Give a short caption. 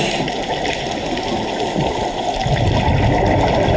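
Muffled underwater noise heard through a camera housing.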